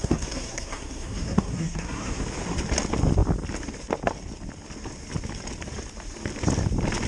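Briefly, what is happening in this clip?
Mountain bike riding fast down a forest trail: tyres rolling over dirt and dry leaves with a steady rumble, and the bike rattling with sharp knocks over bumps scattered throughout.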